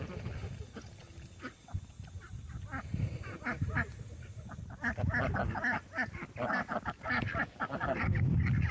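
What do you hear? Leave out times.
A flock of ducks quacking.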